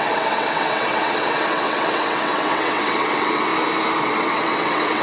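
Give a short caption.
A JetCat model gas turbine powering a large radio-controlled CH-53 Super Stallion helicopter runs steadily with a high whine and rotor noise as the model hovers.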